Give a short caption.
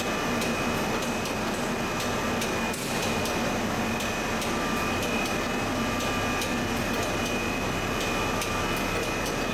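Plastic sheet extrusion line machinery running steadily: a continuous low hum with a high whine on top and faint scattered ticking.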